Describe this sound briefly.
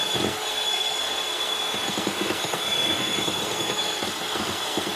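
Electric hand mixer running at a steady speed, its beaters whipping foamy egg whites in a plastic bowl, with a constant motor hum and a thin high whine.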